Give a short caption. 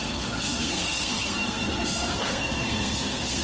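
Tissue paper converting line running: a steady mechanical rumble and hiss of rollers and drives.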